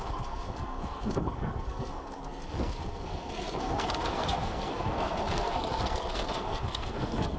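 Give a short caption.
HeyBike Mars fat-tire e-bike riding over a rough dirt-and-rock trail: a steady, dense rattle and clatter of the bike and its tires on the ground, over a low rumble.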